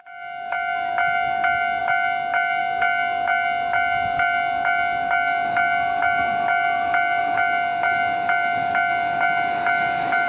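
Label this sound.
crossing alarm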